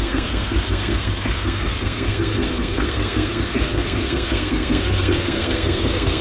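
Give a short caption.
Kitchen knife blade being stroked back and forth on an 800-grit sharpening stone, a rhythmic gritty rubbing.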